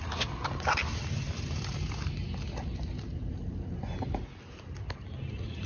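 Steady wind rumble on the microphone with scattered footsteps and handling clicks from someone walking on concrete, with one louder knock about half a second in.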